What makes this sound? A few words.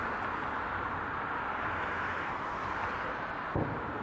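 fireworks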